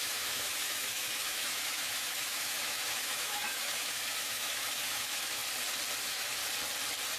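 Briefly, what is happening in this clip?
Marinated chicken pieces sizzling steadily in a hot wok, with a few brief knocks as a wooden spoon stirs them.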